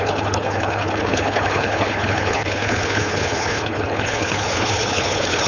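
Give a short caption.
Wood lathe running with a steady motor hum under a hiss that swells and dips, the workpiece spinning between centres.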